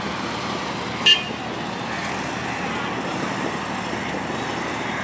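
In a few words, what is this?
vehicle horn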